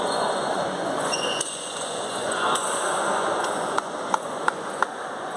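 Table tennis ball bouncing four times in quick succession, about three bounces a second, over the steady noise of a busy hall.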